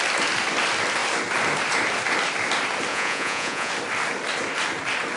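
Audience applauding steadily after a speech, easing off slightly near the end.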